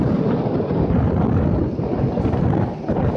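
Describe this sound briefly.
Wind rushing and buffeting over the microphone of a moving motorcycle, a dense steady rumble.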